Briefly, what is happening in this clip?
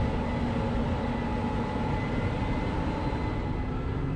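Case IH 8250 combines running as they harvest wheat.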